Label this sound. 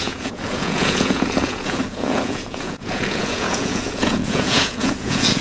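sponge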